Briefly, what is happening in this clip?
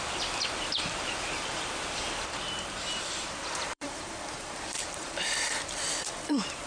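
Light rustles and clicks of a fishing net being handled as fish are worked free of it, over a steady outdoor hiss with a few short bird chirps.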